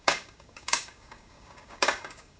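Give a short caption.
Small sharp clicks and taps, about ten scattered irregularly, from a precision screwdriver working the screws out of a laptop motherboard.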